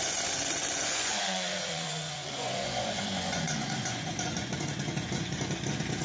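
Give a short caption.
Custom-built twin-cylinder two-stroke Mobylette moped engine running steadily at idle through its twin exhausts.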